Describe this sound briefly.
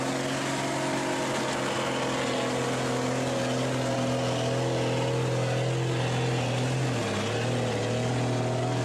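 Diesel engine of an off-road trial truck held at steady high revs under load as it climbs a steep slope.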